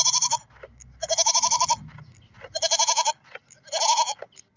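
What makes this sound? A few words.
animal calls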